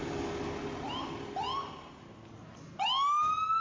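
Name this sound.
siren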